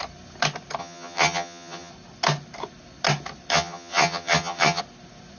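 Telescoping antenna of a vintage portable radio being pulled up and adjusted by hand, giving about a dozen irregular sharp clicks that stop about five seconds in.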